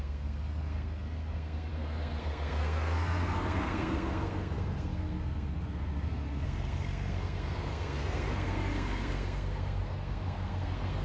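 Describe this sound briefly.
Vintage tractor engines running as a line of tractors drives past one after another, the sound swelling several times as each one comes close.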